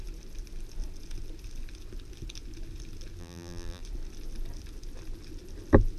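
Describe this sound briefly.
Underwater ambience heard through an action camera's waterproof housing: a steady low rumble of water with a faint, scattered crackle of clicks. A few dull knocks break it.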